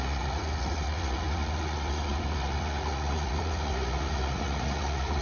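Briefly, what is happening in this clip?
Shantui DH17C2 crawler bulldozer's diesel engine running under load, with its steel tracks clattering as it pushes soil and weeds. Part way through the sound changes abruptly to a steadier, lower drone.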